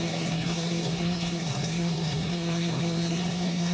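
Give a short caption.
Lamborghini Aventador's V12 engine idling steadily, an even, unchanging hum with no revving.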